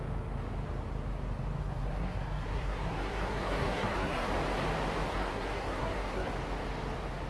Sound of the waves, Traffic Sound
Zoom H2n MS+XY
Pingtung County, Taiwan, 2 November, 08:55